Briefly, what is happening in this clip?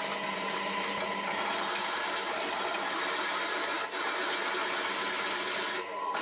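Drill press motor running steadily while a step drill bit scrapes and grinds through a plate, the cutting noise swelling and easing a few times as the bit is fed, with scattered sharp clicks.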